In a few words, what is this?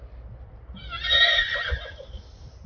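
horse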